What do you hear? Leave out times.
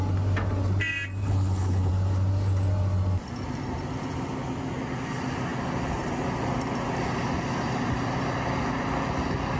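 Large Caterpillar hydraulic excavators working at a truck-loading site: loud, steady diesel machinery noise.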